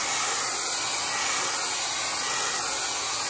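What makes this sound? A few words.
hair dryer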